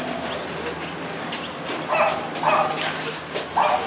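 Long-billed corella making three short, low calls in the second half, with faint clicks between them.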